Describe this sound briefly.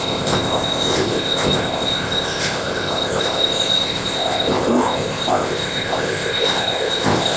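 NZR Ja-class steam locomotive 1271 drifting slowly in with its train.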